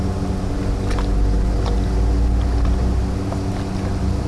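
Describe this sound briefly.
A motor running steadily at one constant pitch, with a low rumble underneath and a few faint clicks.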